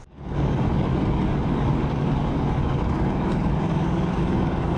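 Vehicle engine and road noise heard from inside the cabin while driving, a loud, steady drone with a low engine hum. It cuts in abruptly about half a second in.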